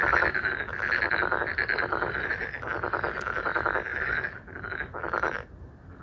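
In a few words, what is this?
frog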